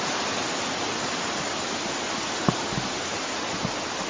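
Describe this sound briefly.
Steady rush of a rain-swollen river running fast over rocks and an old dam.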